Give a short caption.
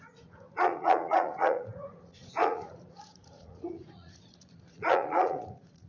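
Dogs barking and yipping in an animal shelter kennel, in repeated bursts with short gaps, over a faint steady hum.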